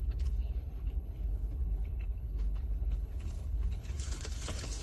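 Steady low rumble of a car, with a few light clicks and rustles from about four seconds in.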